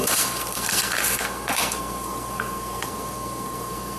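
Several quick plastic clicks and crackles over the first two seconds as a roll of red-liner tacky tape is taken from its clear plastic case. After that only a faint steady high tone remains.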